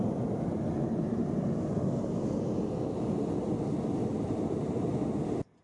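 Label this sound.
balloon burner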